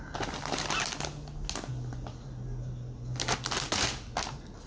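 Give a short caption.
Clear plastic bag around a packaged jersey crinkling in bursts as a hand grips and turns it.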